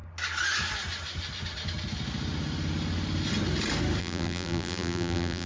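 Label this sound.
ATV engine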